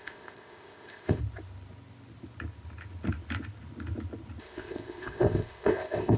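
Scattered clicks and knocks from a plastic glue bottle being squeezed and handled over a glass bowl, with a sharp knock near the end as the bottle is put down on the table.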